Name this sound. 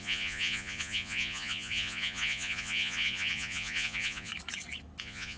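spoon stirring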